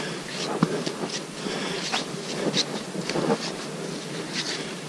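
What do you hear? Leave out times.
Footsteps of hikers on a muddy, leaf-strewn forest trail: irregular scuffs and crunches over a steady background hiss.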